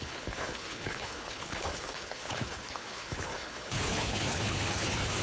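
Light rain with scattered drops ticking on leaves. About three and a half seconds in, this gives way abruptly to a much louder steady rush with a low hum underneath.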